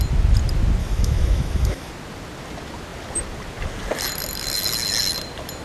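Low rumbling noise on an action camera's microphone for about the first two seconds. After that it is fairly quiet, with a brief high hiss about four seconds in.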